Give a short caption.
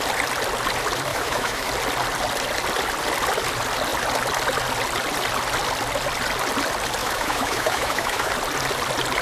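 Shallow stream running over and between rocks, a steady rush and trickle of water.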